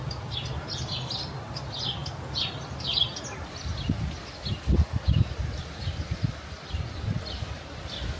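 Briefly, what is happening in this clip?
Outdoor ambience of small birds chirping in short, repeated calls, over a steady low hum.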